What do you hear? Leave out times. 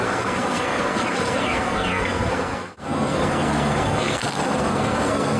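A swarm of honey bees in flight, a dense steady buzzing with many small ticks from bees passing close.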